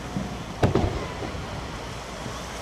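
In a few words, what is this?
fireworks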